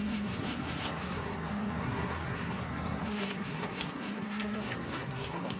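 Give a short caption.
A parts-washer brush scrubbing the inside of an oily steel engine oil pan in repeated rubbing strokes, with solvent flowing from the washer's brush hose.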